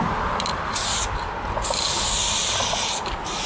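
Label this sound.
spray paint can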